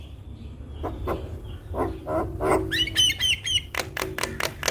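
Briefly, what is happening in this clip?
Javan myna singing in long bouts of rapid rattling clicks mixed with chirps and squawks, with short breaks between bouts.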